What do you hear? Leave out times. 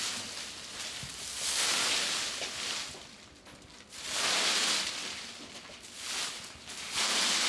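A large twig broom sweeping dry corn stalks and leaves across a dirt yard.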